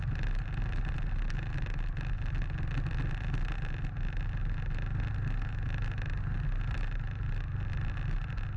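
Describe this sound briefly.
Off-road motorcycle engine running steadily as the bike is ridden along a rough gravel track, with a constant low rumble.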